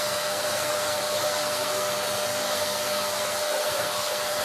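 Steady machine hum and hiss, a constant mid-pitched tone over an even rushing noise.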